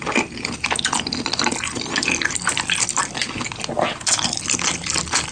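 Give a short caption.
Close-miked biting, tearing and chewing of a galbi-sauce-glazed roast chicken drumstick: dense sharp crunches and clicks of mouth and meat.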